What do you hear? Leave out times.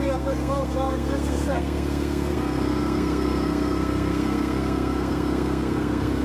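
Four-wheeler (ATV) engine running steadily under way on a dirt track, with wind on the microphone.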